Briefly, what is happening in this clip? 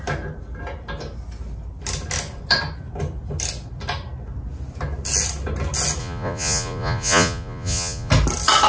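Hand ratchet wrench working a bolt, with scattered metal clinks of tools on steel.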